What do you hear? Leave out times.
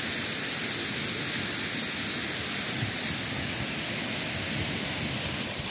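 Steady rush of the Odaki waterfall's falling water, running in unusually high flow after heavy rain.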